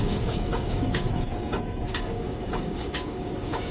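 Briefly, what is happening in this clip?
Cabin sound of a 2007 NABI 60-BRT articulated bus with a Cummins Westport ISL G natural-gas engine pulling away from a stop: a low running rumble with scattered rattles and clicks.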